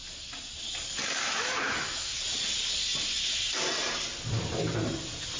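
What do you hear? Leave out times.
Pneumatic air tool running in a dozen or more short bursts with a hissing air exhaust, typical of an air ratchet running out the bolts of a transaxle's housing covers.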